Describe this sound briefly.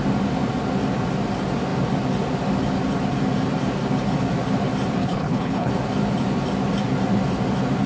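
Steady background hum and hiss with a few constant low tones, no distinct strokes.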